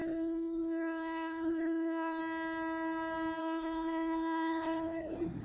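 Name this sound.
freight train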